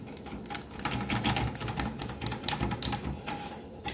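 Sharp knife cutting honeycomb loose along the edge of a wooden foundationless frame: a fast, irregular run of small clicks and crackles as the blade works through the wax.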